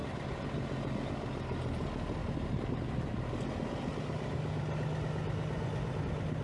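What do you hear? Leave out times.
Caterpillar C15 inline-six turbo diesel in a Peterbilt 379 idling, its note shifting slightly up and down at times.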